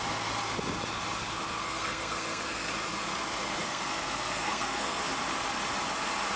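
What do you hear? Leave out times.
Rotary tub-type stalk crusher running steadily under load, shredding crop stalks as they are fed in. The sound is a loud, even, dense noise with a low hum underneath.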